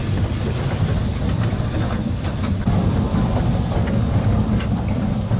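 Steady steam hiss over the low running rumble of a narrow-gauge steam locomotive, heard from its footplate, with a few light knocks now and then.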